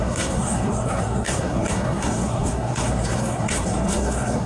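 Tarot cards being shuffled by hand: a handful of faint, irregular clicks as cards slap against the deck, over a faint steady low hum.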